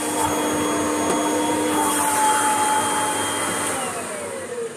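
Kirby vacuum cleaner running with its hose attachment drawn over a carpet mat, its motor giving a steady whine; about four seconds in it is switched off and the pitch falls as the motor winds down.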